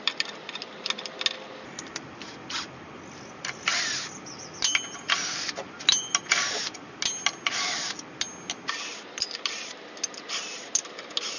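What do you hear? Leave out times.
A hand ratchet and socket clicking and metal bolts clinking as the bolts come out of the cast aluminium inverter cover on a Nissan Leaf's electric motor unit.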